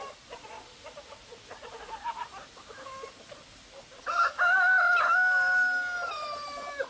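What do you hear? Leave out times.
Chickens clucking on and off.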